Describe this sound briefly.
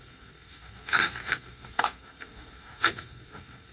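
Steady high-pitched insect chorus.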